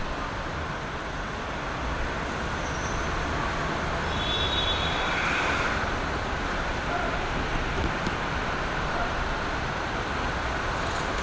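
Steady road traffic noise with a deep low rumble, and a brief faint high tone about four and a half seconds in.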